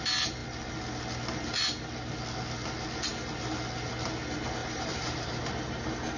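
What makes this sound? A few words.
blade sharpener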